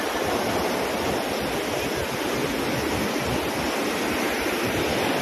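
Steady rushing of Athirapally Falls, a large waterfall, heard from the trail.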